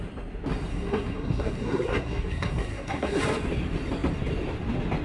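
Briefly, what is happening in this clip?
Wheels of a CRRC Tangshan-built passenger coach running on the rails: steady rumble with repeated clicks over rail joints and points, and several short stretches of high-pitched wheel squeal as the train crosses the turnouts.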